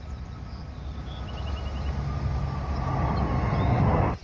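Jet engine noise from Blue Angels F/A-18 Hornets flying past in formation, a low rumble that grows steadily louder and then cuts off suddenly near the end.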